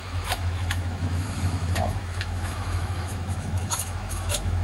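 Light rustling and a few small clicks as fresh herb sprigs are picked from potted plants and pushed into opened beer cans, over a steady low hum.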